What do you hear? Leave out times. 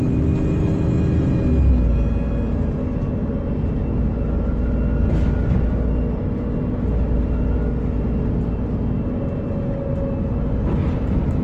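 Dennis Trident double-decker bus on the move, heard from inside the passenger saloon: the engine and transmission run with a steady whine over a low rumble.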